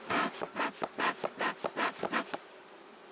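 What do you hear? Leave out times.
Honey bees buzzing around an opened hive: a steady, even hum.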